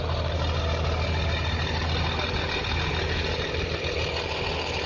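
An engine idling steadily, an even low drone that holds without revving.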